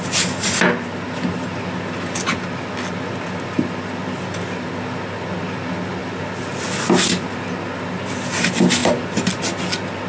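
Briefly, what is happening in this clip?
Steel cleaver cutting eggplant on a round wooden chopping block.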